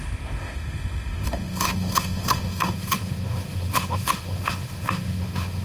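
A kitchen knife chopping fresh parsley on a wooden cutting board: about ten sharp knocks of the blade against the board, roughly three a second in two short runs, starting about two seconds in and stopping about five seconds in.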